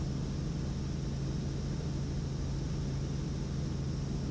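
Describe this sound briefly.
Helicopter running steadily in flight, its engine and rotors making a constant low hum with a steady hiss above it.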